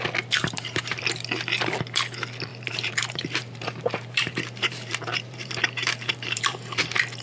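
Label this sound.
chewing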